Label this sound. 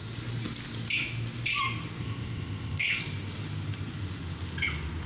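animal calls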